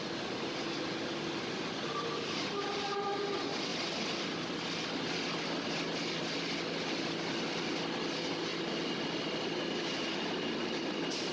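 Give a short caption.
New York subway R68A car on the B train.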